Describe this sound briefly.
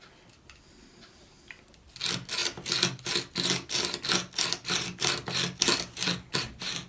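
Coarse 100-grit stone on an MPower FastTrack Mk2 sharpener rubbed quickly back and forth over an old steel chisel's bevel, a rasping scrape with each stroke.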